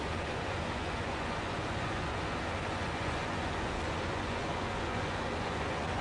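JR East KiHa E130 series diesel railcar set moving off, its diesel engines running with a steady low drone and even noise that grows slightly louder toward the end.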